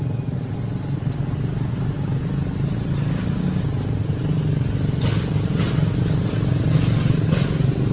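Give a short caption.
A motor vehicle engine running steadily nearby, a low hum.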